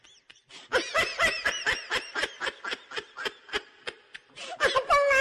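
Loud laughter in rapid, repeated bursts, with a higher, drawn-out laughing voice about four and a half seconds in.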